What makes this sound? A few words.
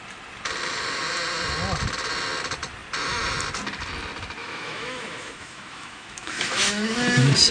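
door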